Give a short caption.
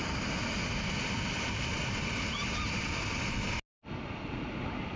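Waterfall pouring onto a rock shelf, with water rushing across the shallow pool.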